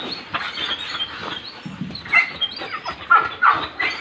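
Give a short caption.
German Shepherd dogs barking and whining.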